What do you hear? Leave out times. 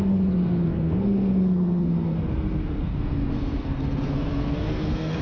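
Rotax DD2 kart's 125 cc single-cylinder two-stroke engine, heard from on board under a constant rush of wind. The engine note drops off as the kart slows for a corner.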